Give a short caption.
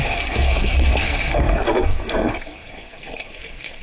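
Muffled underwater sound of a spearfishing dive, picked up by a camera in a waterproof housing.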